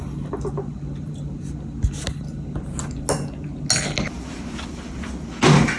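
Metal spoon clinking and scraping against a ceramic bowl, several light clinks, then one louder knock near the end.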